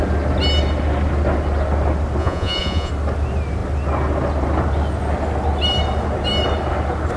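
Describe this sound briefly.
A plow truck's engine and tyre rumble, steady and slowly fading as it drives away.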